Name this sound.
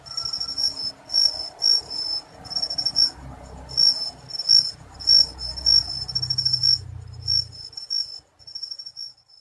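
cricket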